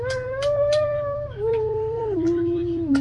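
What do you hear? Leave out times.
A voice humming a short tune.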